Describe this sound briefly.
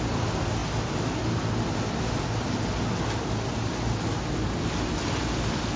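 Wind buffeting the microphone and water rushing past the hull of a power catamaran underway, over a steady low engine hum.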